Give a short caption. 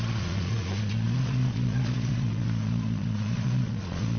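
Jeep Wrangler's engine revving under heavy load as it crawls up a steep slickrock climb, its pitch stepping up and down with the throttle.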